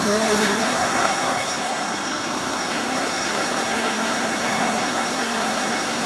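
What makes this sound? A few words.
generator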